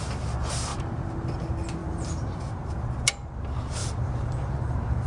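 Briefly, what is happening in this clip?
Frigidaire dryer's 110-volt drive motor running with a steady low hum on test power, lid switch bypassed: the motor is okay.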